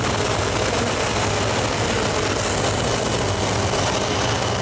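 1940 Waco biplane's engine and propeller running steadily in cruising flight, with a rush of wind over the open cockpit.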